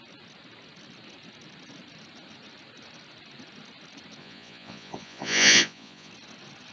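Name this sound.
breath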